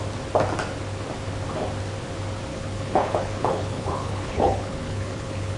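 Knocks and scrapes of a large, solid chew bone against a hard laminate floor as a puppy gnaws at it and pushes it about, coming in short irregular clusters about half a second in and again around two and a half to four and a half seconds in.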